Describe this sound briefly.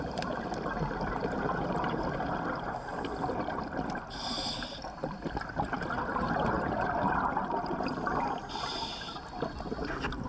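Scuba diver breathing through a regulator underwater: a continuous bubbling rumble.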